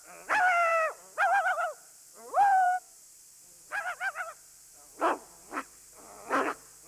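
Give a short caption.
A man imitating a dog with his voice: a run of short, high yelps and barks with whimpering, ending in a longer whine that slides down in pitch.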